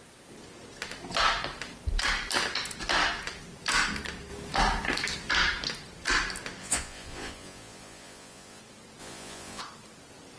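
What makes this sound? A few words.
slime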